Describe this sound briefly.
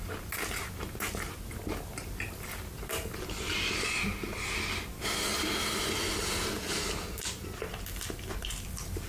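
Close-miked eating sounds.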